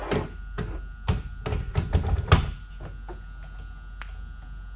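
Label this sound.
knocks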